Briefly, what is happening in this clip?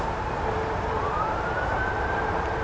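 Emergency vehicle siren wailing, its pitch sliding slowly down, up and down again over a steady background hiss.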